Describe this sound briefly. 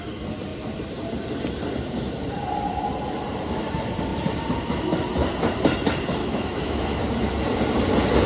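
Keikyu electric trains at a station: a train moving off with its motor whine rising slowly in pitch as it gathers speed, over the rumble and clatter of its wheels on the rails.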